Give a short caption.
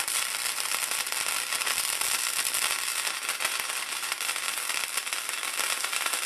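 Wire-feed welder arc crackling steadily while welding a crack in a rusty steel siren horn.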